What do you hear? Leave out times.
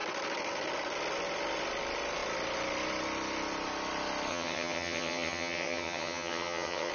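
Homemade bicycle 'silencer': a strip of bottle plastic flapping against the spokes of a spinning wheel, buzzing through a cut-open plastic bottle with its cap off, a rapid motorbike-like rattle.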